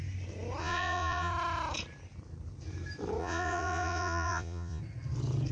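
A cat meowing twice: two long, drawn-out meows, each just over a second, the first starting about half a second in and the second a little over a second after the first ends.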